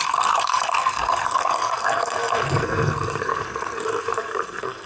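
Steam-frothed milk poured in a thin stream into a mug of coffee: a steady liquid pouring and splashing sound, loudest at first and slowly fading until it stops near the end.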